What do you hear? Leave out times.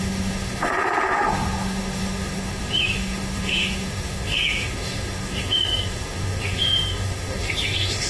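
Forest birds over a faint steady hiss: small birds give many short, high chirps.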